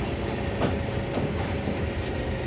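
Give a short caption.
Inside a Volvo B5LH hybrid double-decker bus standing still: a steady hum from the bus with a faint constant whine, and a few light clicks and knocks.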